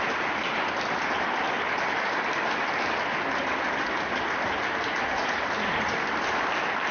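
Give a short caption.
Volleyball players applauding each other after the match, many hands clapping together.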